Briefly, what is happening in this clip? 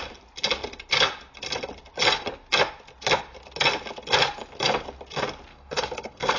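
A hand-forged hook tool cutting a jacaranda bowl blank on a treadle-driven spring pole lathe.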